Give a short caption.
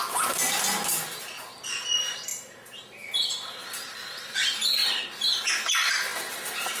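Fledgling African grey parrots flying, with repeated short wing flaps.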